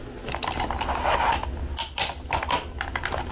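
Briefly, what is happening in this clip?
Hard plastic parts of a Dyson canister vacuum being handled as the cord winder assembly is fitted back onto the HEPA filter housing.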